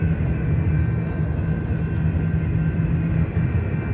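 Double-stack intermodal train of loaded container well cars rolling past: a steady rumble of steel wheels on rail, with faint steady high-pitched tones above it.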